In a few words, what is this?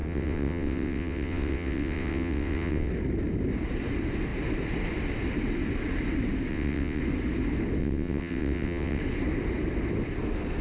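wind noise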